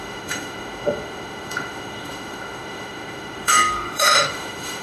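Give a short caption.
A metal fork ticking against a ceramic plate.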